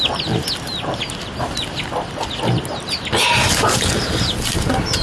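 Chickens peeping and clucking, with many short high falling chirps. About two-thirds of the way in, a loud rush of noise as the wood fire is stirred up and sparks fly, then a sharp crack near the end.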